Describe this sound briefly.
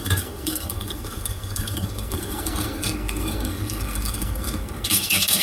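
Wire whisk stirring evaporated milk and sugar in a glass dish to dissolve the sugar.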